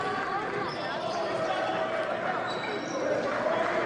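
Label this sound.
basketball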